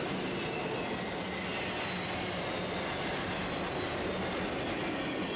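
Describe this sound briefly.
Empty autorack freight cars rolling past close by: a steady rumble and rattle of steel wheels on rail, with faint intermittent wheel squeal and a few sharp clunks.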